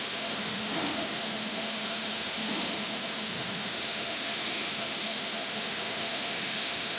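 Steady hiss of blowing air with a faint, even hum underneath, unchanging throughout.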